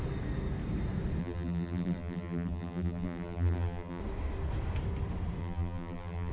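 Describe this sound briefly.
Steady low rumble of a moving double-deck electric train heard from inside the coach, with a few faint clicks.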